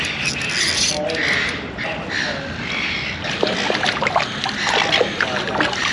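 A spinning reel being wound in while a hooked fish is played beside a kayak, with scattered sharp clicks of reel and rod handling in the second half.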